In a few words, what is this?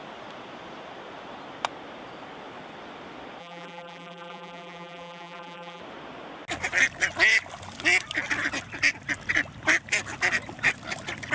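duck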